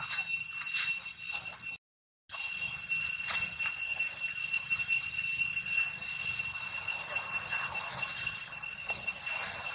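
Steady, high-pitched insect drone, like a cicada chorus, with a faint rapid flutter. It cuts out for about half a second near two seconds in, then carries on.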